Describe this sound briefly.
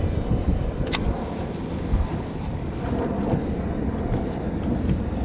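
Wind rumbling on the microphone over open water.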